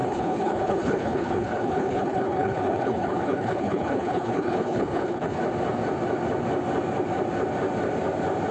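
Nash CL 9003G cast-iron pump and its large electric drive motor running steadily on test, a loud even drone with a steady hum in it and no change in speed.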